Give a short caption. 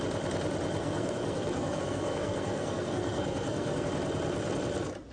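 Computerized domestic sewing machine stitching steadily through pieced quilt fabric.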